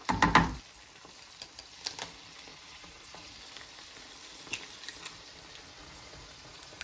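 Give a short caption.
Peppers and onions frying in a pan with a light sizzle, stirred with a spoon. Several sharp knocks of utensil on pan are the loudest sounds.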